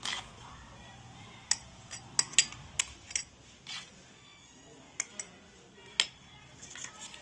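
Steel spoon clinking against a small glass cup and a plate as crushed chocolate-bread crumbs are scooped and spooned in: a string of sharp, irregular clinks.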